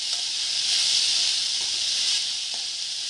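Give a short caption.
Chopped onions sizzling in hot oil in a metal kadhai on high gas, a steady frying hiss, while a metal spoon stirs them, scraping and tapping the pan a few times.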